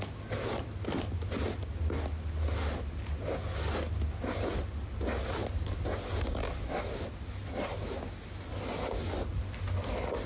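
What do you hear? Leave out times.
Hairbrush bristles brushed over the microphone: close scratching and crackling with many small irregular clicks and a low handling rumble.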